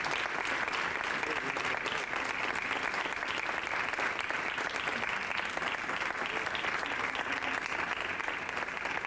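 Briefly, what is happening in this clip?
Audience applauding, starting at once and keeping up a steady level throughout.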